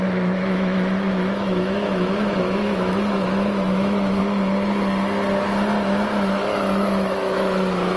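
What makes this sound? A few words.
diesel truck engine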